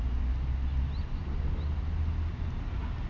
Kamogawa river, Kyoto - river flow, ambience